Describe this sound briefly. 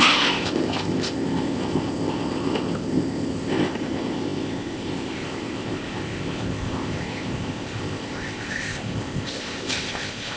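Hand-held gas torch on an LPG canister: a few clicks.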